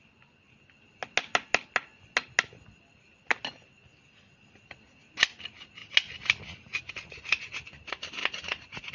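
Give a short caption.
Metal tool scraping and tapping on the perforated baffle tube of a TVS XL Super's two-stroke exhaust muffler, chipping out the carbon that has clogged its holes.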